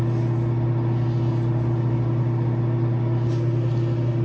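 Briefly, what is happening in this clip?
A steady low machine hum that starts suddenly and runs evenly.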